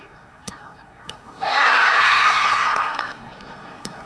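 A soccer ball kicked in a penalty shootout: one sharp thump a little under a second in, then a crowd of spectators shouting and cheering for about two seconds before it dies down.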